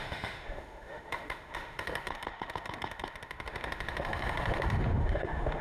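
Paintball marker firing a rapid string of shots, about six a second, starting about one and a half seconds in. Fainter, faster shots follow, with a low rustling noise growing underneath near the end.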